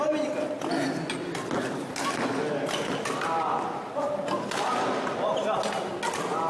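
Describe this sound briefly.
Badminton rackets striking shuttlecocks in a coach's multi-shuttle feeding drill.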